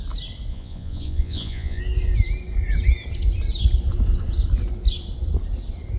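Birdsong: small birds chirping and warbling repeatedly over a low outdoor background rumble, with a faint steady hum from about one and a half seconds in.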